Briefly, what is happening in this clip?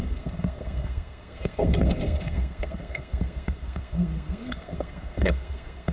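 Water sloshing and bubbling, heard muffled through a waterproof camera housing: a low rumble with scattered sharp clicks and splashes, and faint muffled voices.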